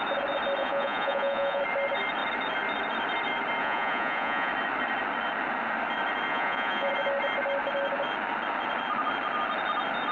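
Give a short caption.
Several Morse code (CW) signals at different pitches, each keyed on and off in dots and dashes over steady band hiss, received on the 80 m amateur band through a Tecsun PL-600 shortwave receiver in SSB mode. The receiver's audio is modified to lower the signal level, so the tones come through clear rather than distorted.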